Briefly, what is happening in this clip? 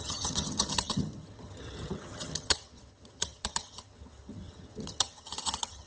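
12 mm × 1.75 pitch tap being turned by hand through plexiglass, cutting threads: faint, irregular small clicks and scratchy creaks as the tap bites into the plastic.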